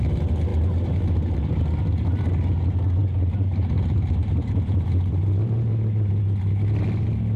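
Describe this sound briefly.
Engines of two muscle cars, a late-model Chevrolet Camaro and an older Chevrolet Chevelle, idling loudly side by side at a drag-race start line.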